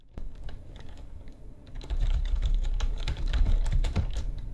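Typing on a computer keyboard: a quick, continuous run of keystrokes that starts about half a second in.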